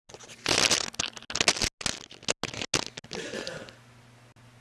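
Rustling and scraping handling noise close to the microphone as a person gets up and moves away, broken by a few brief audio dropouts. About four seconds in it gives way to a faint steady low hum of room equipment.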